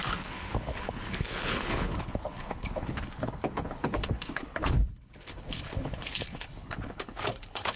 Content warning
Record of the walk and start of the car. On the recording you can hear footsteps on the rocky ground. Opening the car and then putting the key to the ignition and starting the car. Car sound is audible inside the car and may be hard to hear. I made the recording on the zoom H5 Handy recorder. the headphones used are Superlux. I used a SanDisk 32 GB card. Regards :)